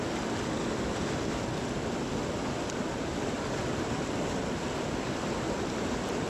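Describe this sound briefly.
Small rocky river running fast through rapids: a steady, unbroken rush of white water.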